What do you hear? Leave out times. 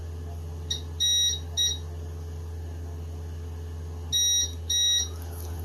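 Elegoo Mars resin 3D printer's buzzer beeping during a levelling routine: a quick pair of high beeps late on.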